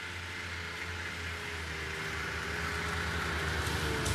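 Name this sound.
snowmobile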